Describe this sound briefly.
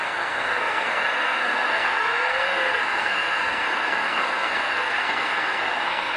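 Britânia hand-held hair dryer running steadily, blowing hot air down onto a row of wax crayons to melt them: a steady rush of air with a faint fan whine.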